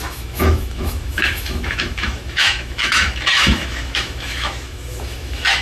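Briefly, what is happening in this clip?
Basset hound puppy moving about on a laminate floor: scattered light clicks and scuffs of paws and claws.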